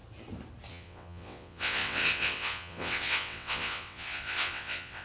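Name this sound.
windshield gasket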